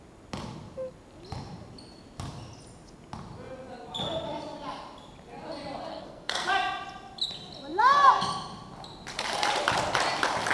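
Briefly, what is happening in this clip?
Basketball game in an echoing gymnasium: the ball bouncing on the court amid scattered shouts from players and spectators, opening with a loud, close yell.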